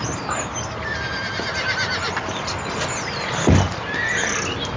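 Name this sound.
horse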